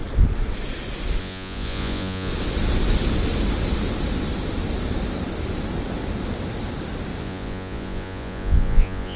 八瑤灣, Manzhou Township - On the coast
On the coast, Bird sound, Sound of the waves, Traffic sound
Manzhou Township, Pingtung County, Taiwan, 23 April, 11:01